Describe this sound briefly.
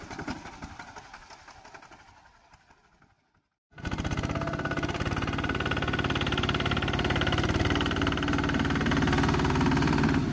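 Single-cylinder diesel engine of a two-wheel walking tractor running steadily under load as it churns through the mud of a flooded rice paddy.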